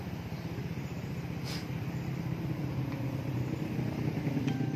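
Yamaha NMAX scooter's single-cylinder four-stroke engine idling steadily through its stock silencer, which has been hollowed out and repacked with glass wool for a deeper exhaust note.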